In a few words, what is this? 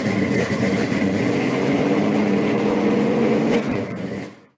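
car engine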